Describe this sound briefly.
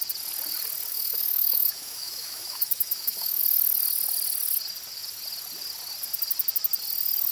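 A chorus of insects in a lakeside summer ambience.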